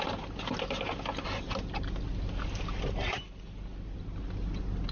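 Cardboard donut box being handled and opened: scattered rustles and light clicks, then one sharp snap about three seconds in, over a low steady hum.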